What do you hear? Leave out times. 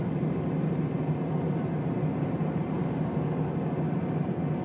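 Volvo diesel engine of a 1997 Steyr SL 12 bus running at road speed, heard from inside the passenger cabin as a steady low drone mixed with tyre and road noise.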